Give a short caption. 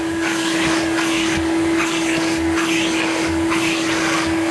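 1995 Hoover Turbopower 2 U2464 vacuum cleaner running steadily with a constant motor whine.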